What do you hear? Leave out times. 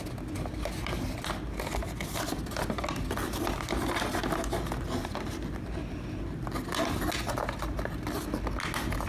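Origami paper being folded and creased by hand: irregular crisp rustling and crinkling, with sharp crackles each time a fold is pressed flat.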